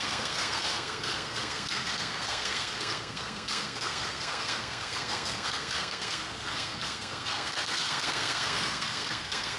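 Outdoor background hiss with many small scattered ticks, swelling louder about seven and a half seconds in.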